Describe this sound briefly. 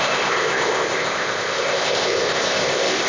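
Three-rail O-gauge model freight train rolling past on the track: a steady rushing rumble of wheels on the rails.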